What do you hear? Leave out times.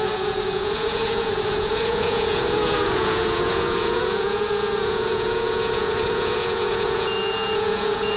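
ZMR250 racing quadcopter's 2300 kV brushless motors and 5-inch propellers whining steadily, recorded on board, pitch wavering with throttle in fast low flight.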